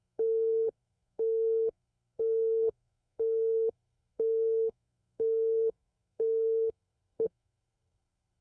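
Countdown leader beep tone: a steady mid-pitched beep about half a second long, repeated once a second seven times, followed by one very short blip.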